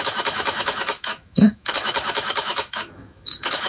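Fujifilm GFX100's mechanical focal-plane shutter firing in continuous bursts. Rapid clicks, several a second, come in runs of about a second with short pauses between.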